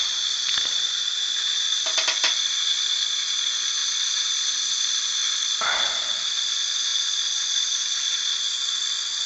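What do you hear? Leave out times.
Steady high-pitched hiss with a thin constant whine, as of dental suction running, with a few faint ticks scattered through it.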